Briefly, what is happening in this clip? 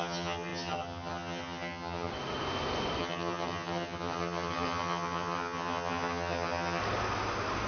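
Street traffic noise, with vehicles running close by and indistinct voices.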